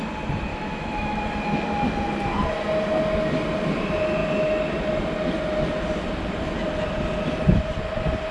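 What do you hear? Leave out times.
Koleje Śląskie PESA Elf electric multiple unit running past at low speed.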